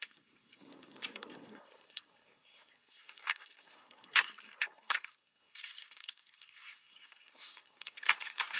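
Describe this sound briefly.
Frozen plastic gravity chicken waterer being turned over and worked to free its ice: a series of sharp, irregular cracks and knocks from ice and plastic, with handling rustle in between.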